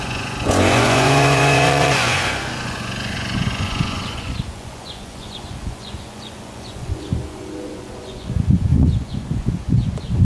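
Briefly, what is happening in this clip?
Honda GX35 four-stroke engine driving a Stihl HT-KM pole pruner's chain saw on an extended shaft. It idles.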